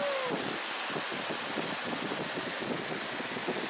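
Steady rush of a waterfall mixed with wind buffeting the microphone, with a short cry that falls in pitch right at the start.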